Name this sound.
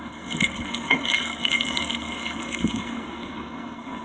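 pouring liquid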